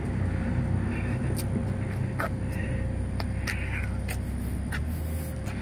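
Steady low rumble of road traffic, with a few faint clicks.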